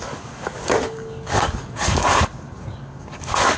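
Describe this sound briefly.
Handling noises from someone shifting under a car with a camera and tools: a string of short knocks and clicks with scuffing.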